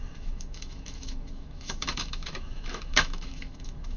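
A few irregular light clicks and taps over a low room hum, the sharpest about two seconds in and again near the end.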